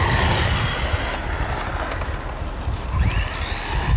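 The 350 W hoverboard hub motors of a hoverboard-wheeled RC car, driving over grass, give a faint electric whine that glides up and down in pitch with speed. A low rumble, typical of wind on the microphone, runs under it and is the loudest thing heard.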